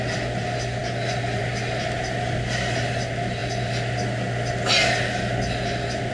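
Steady low electrical-sounding hum with a faint, evenly repeating high tick, and one short sharp breath out about four and a half seconds in.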